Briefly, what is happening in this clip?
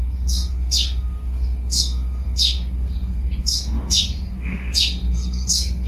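Eurasian tree sparrows chirping.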